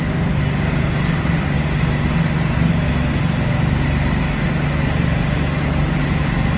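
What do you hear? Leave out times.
Cat 2P5000 forklift's engine idling steadily.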